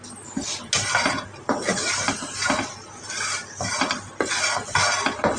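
Wooden spatula stirring sweet corn kernels roasting in a pan: irregular scraping and clinking that starts about half a second in.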